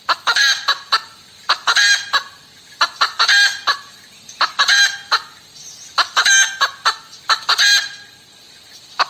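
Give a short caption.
Hen cackling.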